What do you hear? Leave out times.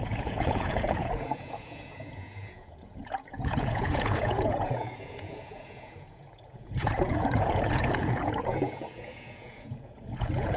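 Scuba diver breathing through a regulator underwater.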